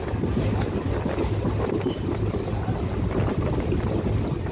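Steady low rumble of a moving vehicle heard from inside, with irregular knocks and rattles.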